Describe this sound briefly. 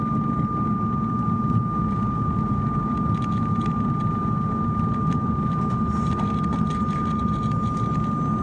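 Cabin noise of a Bombardier Challenger business jet rolling along the runway: a steady, loud engine rumble with one constant high whine running through it.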